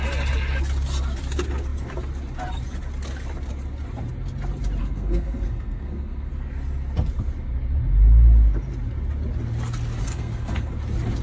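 Jeep Wrangler Rubicon crawling slowly on an overgrown trail, its engine and drivetrain a steady low rumble. Saw palmetto fronds and branches scrape and tick along the body, and there is one heavy low thump about eight seconds in.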